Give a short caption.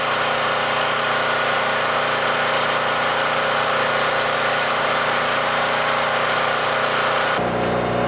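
Generator on an electrofishing boat running steadily, powering the shocking gear: a loud, even engine hum with several steady tones.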